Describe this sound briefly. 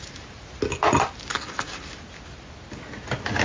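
Handling sounds of a rubber stamp and a paper envelope on a wooden craft table.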